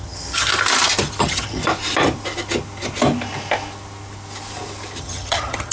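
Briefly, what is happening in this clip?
Hand chisel paring the edge of a dovetailed wooden board in a vise, with scraping strokes and sharp wooden knocks.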